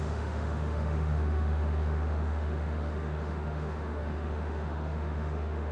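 Steady low drone of a small tugboat's diesel engine as it works with a barge on the river, with a few faint high chirps in the middle.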